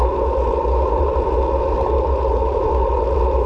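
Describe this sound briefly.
Steady wind rush and road noise while riding a bicycle, heavy in the low rumble.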